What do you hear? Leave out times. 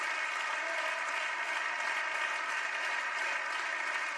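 Loud, steady applause from a large crowd of people clapping.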